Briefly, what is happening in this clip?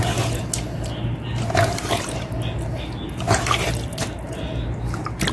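Wet squishing and dripping of hands rubbing marinade into raw whole chickens in a metal pot, with scattered sharp clicks at irregular moments and a faint steady low hum underneath.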